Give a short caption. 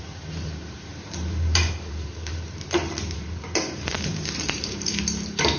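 Sweet appam sizzling in shallow oil and ghee in a non-stick kadai.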